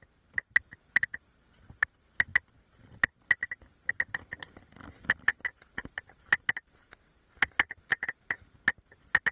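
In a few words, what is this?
camera handling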